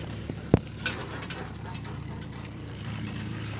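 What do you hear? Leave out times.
Car engine running with a steady low hum as the car pulls away towing a small loaded utility trailer.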